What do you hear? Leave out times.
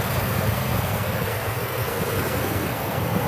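Pickup truck engine running at a raised idle just after starting, heard from the open engine bay as a steady, loud hum.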